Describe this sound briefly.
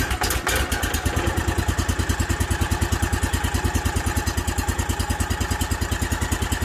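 A Woodland Mills HM126 sawmill's 14-horsepower gas engine is pull-started by hand from cold.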